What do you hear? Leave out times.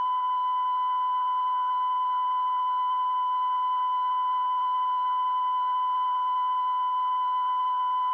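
Continuous 1 kHz test tone broadcast with the UEIT television test card: a single steady beep-like pitch that never changes or breaks, with faint hiss beneath it.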